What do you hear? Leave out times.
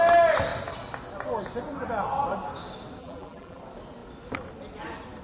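Indoor basketball game on a hardwood court: a ball bouncing, sneakers squeaking, and players' voices echoing in a large gym.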